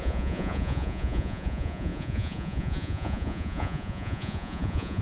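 Diesel train running along the line: a steady low rumble with a few short knocks from the running gear.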